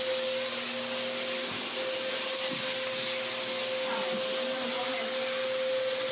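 A steady single-pitched tone holding one pitch throughout, over a background hiss.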